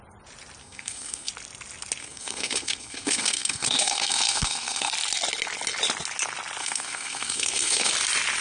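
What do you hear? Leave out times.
Popcorn popping in a lidded metal pot over a campfire.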